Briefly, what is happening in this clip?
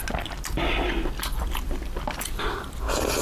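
Close-miked eating sounds: chewing and slurping spicy hot-pot noodles and meat, with many small wet clicks and several louder slurps.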